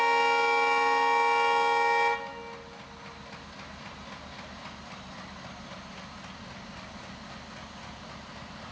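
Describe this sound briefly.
WDM-3A diesel locomotive hauling a passenger train away from a station, its engine running with an even rhythmic beat that grows slowly louder as the train comes closer.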